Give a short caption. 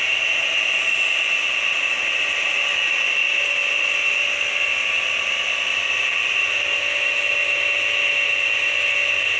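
Steady sizzle of fried potatoes cooking in spiced masala and oil in an aluminium kadai.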